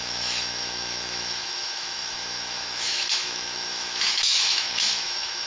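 Steady electrical hum and high whine from a sewer inspection camera rig, with three sharp clicks or knocks about three, four and four and a half seconds in as the push cable is pulled back.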